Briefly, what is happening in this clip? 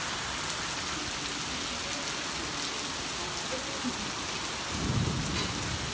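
Heavy rain pouring down steadily in a thunderstorm.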